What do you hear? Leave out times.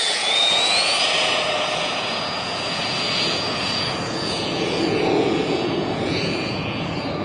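80mm electric ducted fan of an RC F-86 jet.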